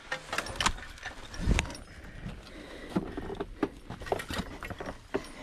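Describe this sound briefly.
Metal climbing gear clinking and scraping against rock and snow.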